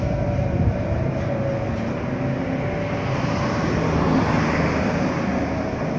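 Distant vehicle noise: a steady rumble and hiss that slowly fades.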